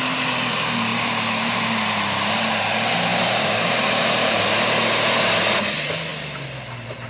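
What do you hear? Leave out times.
John Deere pulling tractor's turbocharged diesel engine running flat out while hauling the sled.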